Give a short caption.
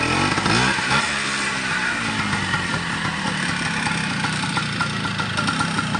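Trials motorcycle engine revving up and falling back in short throttle bursts, again and again, as it is ridden slowly over rocks and roots. In between it drops back near idle.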